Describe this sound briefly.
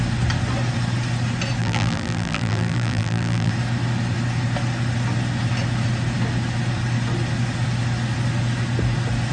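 Shrimp frying in a pan: a steady sizzle over a constant low hum.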